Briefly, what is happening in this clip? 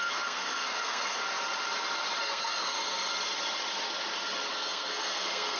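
Spondoolies SP36 X11 ASIC miner running under full hashing load, drawing about 2.2 kW. Its cooling fans give a loud, steady rush of air with a few steady whining tones through it.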